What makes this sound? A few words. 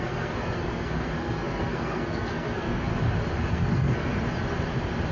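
ambient noise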